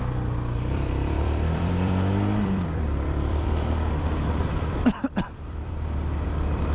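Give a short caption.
Quad (ATV) engine running while being ridden.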